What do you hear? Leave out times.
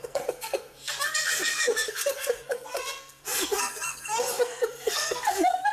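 Baby belly-laughing hard, in several bouts of rapid, rhythmic, high-pitched laughter with short pauses for breath between them.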